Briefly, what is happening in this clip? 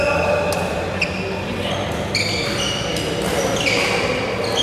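Badminton shoes squeaking on a wooden court floor.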